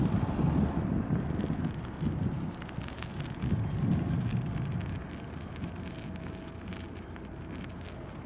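Wind buffeting the microphone, heaviest at the start and easing off, with scattered crackles and clicks.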